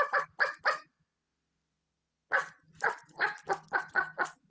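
A person imitating a dog, barking in quick short woofs: a run of about five, a pause of about a second and a half, then a longer run of about eight.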